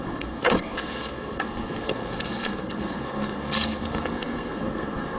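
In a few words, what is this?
sewing machine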